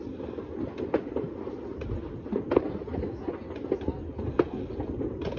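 Fireworks going off all across a town: many distant bangs and pops run together into a constant rumble, with sharper reports scattered irregularly and the loudest about two and a half seconds in.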